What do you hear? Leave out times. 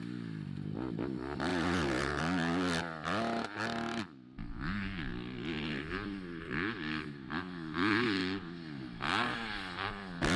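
Motocross bike engine revving up and down as it is ridden around a supercross track, the throttle opening and closing over and over.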